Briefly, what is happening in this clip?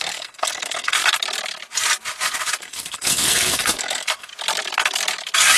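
Irregular rustling, scraping and clicking of objects being handled and moved about by a person, with occasional sharper knocks.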